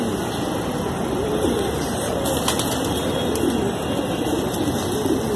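Domestic pigeons cooing, a low warbling coo repeated over and over.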